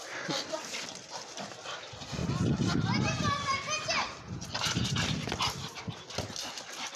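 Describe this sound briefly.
Pit bull in a basket muzzle playing with a soccer ball on a hard court. The ball hits the ground with a few sharp thuds, and the dog barks among voices.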